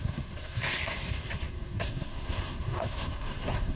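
Fireplace crackling: a few sharp pops about a second apart, the loudest about three seconds in, over a low steady rumble.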